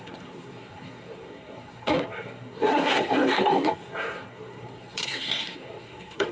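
Metal spatula scraping and knocking against an aluminium wok as stir-fried vegetables are stirred and scooped out. There is a sharp knock about two seconds in, a busy run of scraping and clatter just after, and a few lighter clinks near the end.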